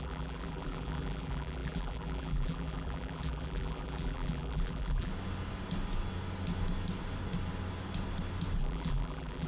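Computer mouse and keyboard clicks in quick, irregular runs, starting about one and a half seconds in, over a steady low hum.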